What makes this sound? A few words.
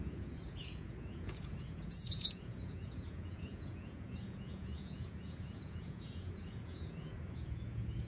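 flycatcher-shrike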